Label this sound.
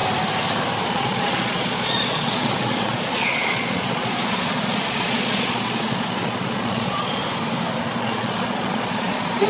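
insects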